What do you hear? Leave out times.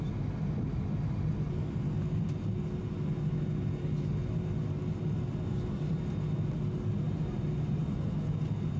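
Steady engine and cabin rumble inside an Airbus A320 after landing, at a constant level.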